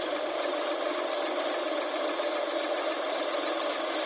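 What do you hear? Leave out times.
Tractor-driven thresher threshing chickpea plants: the thresher's drum and sieves rattle and drone steadily, over the tractor's diesel engine running under load.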